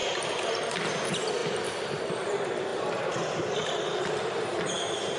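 Table tennis balls clicking sharply and irregularly off tables and paddles, over the steady background noise of a busy gymnasium with murmuring voices.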